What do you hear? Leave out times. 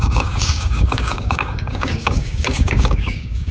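A toothbrush scrubbing the painted metal around a car's fuel filler opening and the fuel cap: continuous dry rasping strokes with many small clicks.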